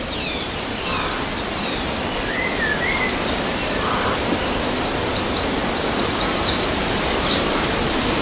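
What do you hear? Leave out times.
Daytime countryside ambience.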